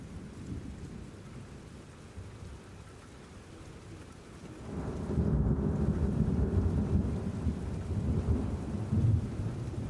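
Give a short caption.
Thunder rumbling over steady heavy rain.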